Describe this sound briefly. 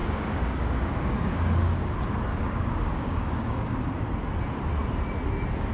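City road traffic: a steady wash of cars driving past.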